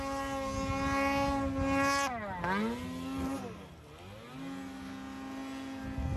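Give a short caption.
Snowmobile engines running at high revs while riding through snow, the pitch repeatedly dropping and climbing again as the throttle is let off and opened.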